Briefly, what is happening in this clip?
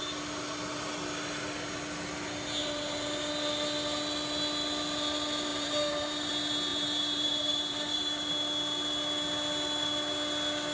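Four-head CNC router's spindles running with a steady high whine while the bits cut into a wood panel.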